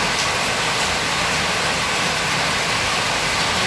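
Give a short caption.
Heavy rain falling steadily, heard as a constant, even rushing noise.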